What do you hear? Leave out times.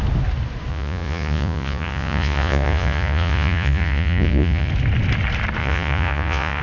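Wind rushing over the microphone and tyres rolling on a rough path as an e-bike is ridden along, with scattered knocks and rattles from bumps.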